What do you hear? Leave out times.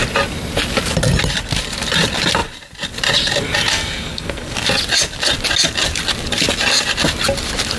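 Concrete roof tiles and battens being pried and worked loose with a flat steel pry bar and by hand: a busy run of short scrapes, clicks and knocks of tile, metal and grit.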